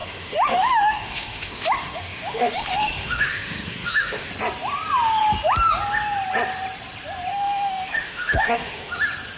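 Gibbons calling: a string of whooping hoots, each sweeping quickly up in pitch and then holding or sliding down to a steady note, repeated every second or so and sometimes overlapping. This is the kind of vocal display gibbons use to defend their territory.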